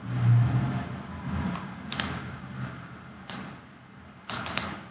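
Computer mouse clicking: a single click about two seconds in, another a second later, then a quick run of three clicks near the end.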